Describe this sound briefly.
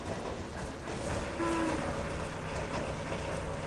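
Electric roller shutter door of a tram depot hall running down.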